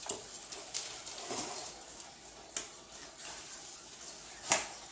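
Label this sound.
bed frame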